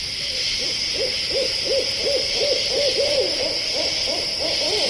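An owl hooting faintly in a rapid run of short hoots, about three a second, rising slightly in pitch toward the end.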